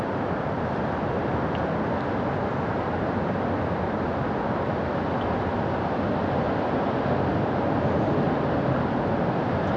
Kinsealy, Vent des de l Interior
Wind from Inside